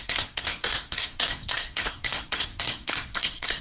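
A deck of tarot cards being shuffled by hand: a quick, even run of crisp card-on-card slaps, about six or seven a second.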